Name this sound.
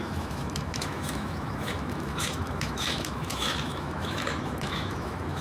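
chewing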